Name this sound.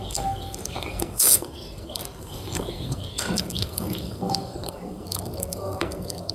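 bird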